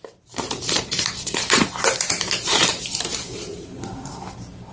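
Clear plastic protective film being pulled off a white plastic earbud charging case, crinkling and crackling in quick irregular bursts for about three seconds.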